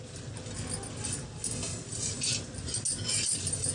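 Tempering spices frying in hot oil in a steel kadai: irregular high crackling and popping that grows thicker in the second half, perhaps mixed with a clink of the steel plate.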